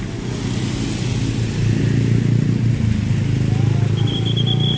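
Road traffic passing close by: the engines of minibuses and cars, swelling from about two seconds in as vehicles drive past. A short high whistle sounds near the end.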